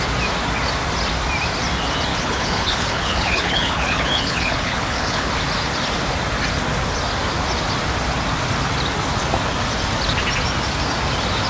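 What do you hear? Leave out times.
Distant low rumble of an Airbus A320-214's CFM56 jet engines at taxi power, steady throughout. Small birds chirp faintly over it.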